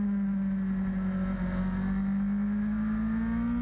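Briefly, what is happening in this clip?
Sport motorcycle engine running at high revs, heard from its own onboard camera.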